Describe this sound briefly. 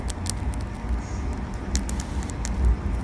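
Budgerigar eating from a plastic tub of seed: its beak picks at and cracks the seeds in a run of small, irregular clicks and crackles.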